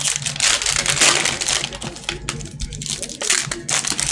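Trading-card pack wrappers of foil and cellophane crinkling and tearing as packs are ripped open by hand, in irregular bursts, loudest about a second in and again near the end.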